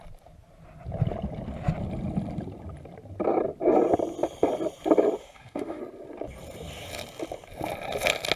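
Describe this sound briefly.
Scuba diver breathing underwater through a regulator: a hiss on each inhale.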